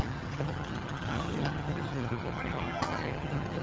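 Steady road and engine noise from a moving vehicle in a cycle race convoy, with wind on the microphone. Faint, indistinct voices come through about one and a half seconds in and again about three seconds in.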